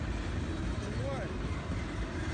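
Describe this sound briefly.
Freight train of autorack and intermodal well cars rolling past close by: a steady heavy rumble of steel wheels on rail, with frequent short squeaks and squeals from the wheels throughout.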